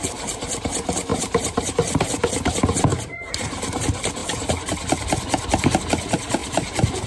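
Wire whisk beating pancake batter in a bowl: a fast, even clatter of the tines against the bowl, broken by a brief pause about three and a half seconds in.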